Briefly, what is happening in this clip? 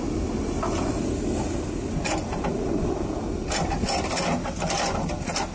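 JCB 3DX backhoe loader's diesel engine running steadily as the backhoe arm works, with scattered metallic knocks.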